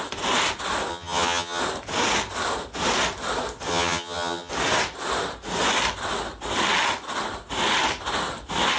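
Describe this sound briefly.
Carpet rake dragged back and forth through thick carpet pile.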